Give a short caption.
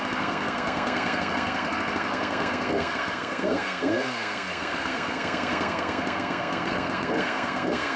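Dolmar 133 85cc two-stroke chainsaw engine running out of cut, idling and revved briefly several times.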